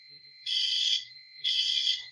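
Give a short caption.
Fire alarm horns, System Sensor SpectrAlert Advance, sounding the temporal-3 evacuation code.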